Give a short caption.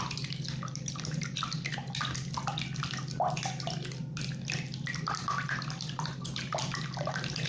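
Silicone whisk beating eggs, oil and lemon concentrate in a glass bowl: quick, irregular splashing and sloshing of the liquid.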